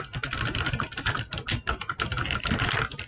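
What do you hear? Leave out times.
Plastic parts of an Optimus Prime transforming toy clicking as its arms are moved and folded by hand: a quick, uneven run of small clicks, with a few louder ones.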